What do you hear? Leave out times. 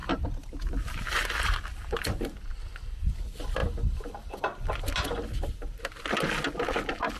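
An orange ratchet tie-down strap is being released and pulled free from a boat trailer: the metal ratchet and hook click and rattle many times.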